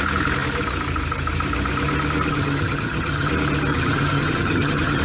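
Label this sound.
car engine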